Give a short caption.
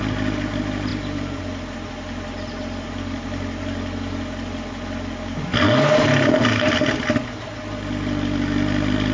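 A Pontiac G8 GXP's 6.2-litre LS3 V8 heard at its quad exhaust tips.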